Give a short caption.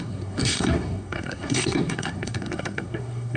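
A socket ratchet clicking in short strokes as the 9/16 nut and bolt on a garage door torsion spring's center bracket are tightened, with a wrench holding the other side.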